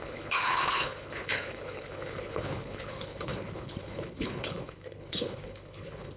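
Meat, onion and tomato frying in an aluminium pot, stirred with a spoon: a loud sizzle about half a second in as the stirring starts, then a few separate scraping strokes of the spoon against the pot, getting quieter toward the end.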